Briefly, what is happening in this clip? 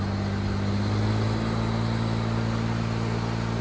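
Mitsubishi four-cylinder engine of a 500-litre self-propelled air-blast orchard sprayer running steadily while the blower fan pushes out spray mist.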